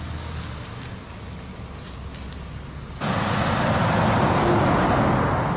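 Highway traffic noise: a motor vehicle rushing past on the road, much louder from about three seconds in, over a lower steady road rumble before it.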